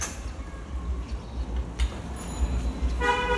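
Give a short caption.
Steel pipe wrenches clinking and knocking against the steel drill pipe of a hand-operated soil-test borehole as the pipe is worked to bring up soil. The clinks come at irregular intervals over a low steady hum.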